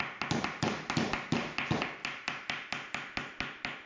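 Rock-hard stale French bread loaf being rapped, a fast, even run of sharp knocks about five a second; the loaf is so dried out it knocks like a solid object.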